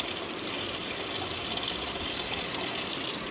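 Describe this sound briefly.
Water pouring from a pipe into a clay pot of anchovies, splashing as a hand swishes the fish around to rinse them.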